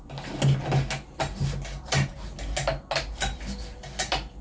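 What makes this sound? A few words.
chainsaw parts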